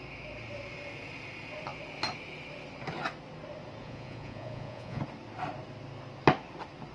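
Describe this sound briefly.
Scattered sharp clinks and knocks of kitchen utensils and dishes being handled on a table, about nine in all.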